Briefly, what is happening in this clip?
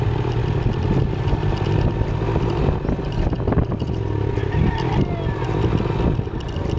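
Motorcycle engine running steadily while being ridden, heard from the rider's position.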